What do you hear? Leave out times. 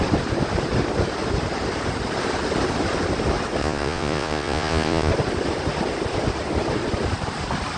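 Wind buffeting the microphone: a steady, gusting rumble with no other clear sound.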